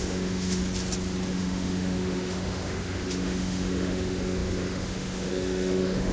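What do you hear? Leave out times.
A motor running steadily.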